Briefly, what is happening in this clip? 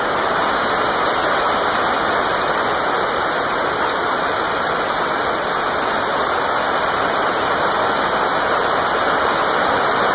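Steady rain falling on grass and trees: an even, unbroken hiss.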